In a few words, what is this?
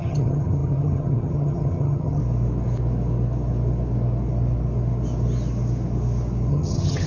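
pencil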